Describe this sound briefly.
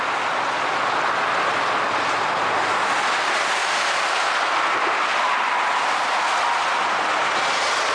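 Steady traffic noise of a long convoy of tow trucks, pickups and cars driving past at highway speed, mostly tyre noise on the pavement with engines underneath.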